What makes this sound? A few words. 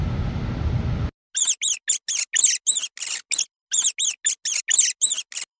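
rodent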